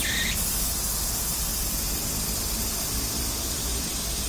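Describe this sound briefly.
Outdoor ambience: a steady high-pitched hiss of insects over a low rumble.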